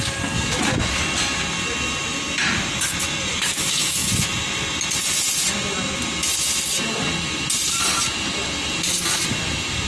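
Stick (arc) welding: the electrode arc crackles in about five short bursts, each around half a second long, through the second half.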